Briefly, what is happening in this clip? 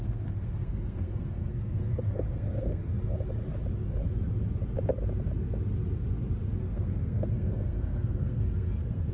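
Steady low rumble of road and engine noise inside a moving car's cabin, with no clear breaks.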